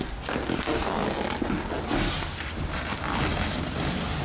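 Handling noise as a padded bed panel is packed into a camper trailer's side door: scattered light knocks and a louder rustle about two seconds in.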